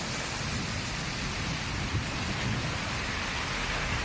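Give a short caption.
Torrential rain pouring down on a street: a steady, dense hiss with a low rumble underneath.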